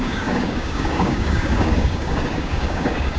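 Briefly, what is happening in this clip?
Double-stack intermodal container cars rolling past on the rails: a steady rumble with a clatter of wheels on the track.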